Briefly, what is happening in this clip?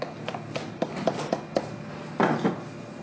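Lasting pliers' hammer head tapping tacks through a suede boot upper into the last, over a steady low workshop hum. A few scattered taps come first.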